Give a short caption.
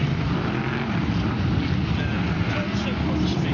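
Several BriSCA F1 stock cars' V8 engines running together as the pack laps the shale oval, a steady, loud blend of engine noise.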